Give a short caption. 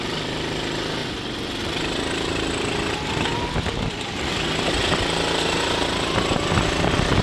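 Kart engines heard on board a racing kart.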